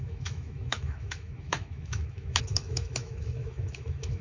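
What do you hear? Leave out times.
Wood fire crackling in a stove.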